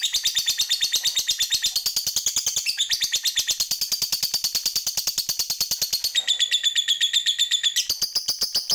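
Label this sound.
lovebird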